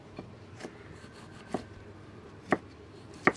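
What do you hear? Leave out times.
Kitchen knife cutting limes on a thick wooden chopping block: about ten sharp knocks at uneven intervals as the blade goes through and strikes the wood, two of them much louder than the rest.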